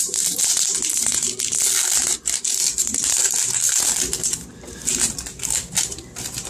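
Shiny foil wrapper of a baseball card pack being torn open and crinkled in the hands: a dense crackle for about four seconds that thins to a few faint rustles as the cards come out.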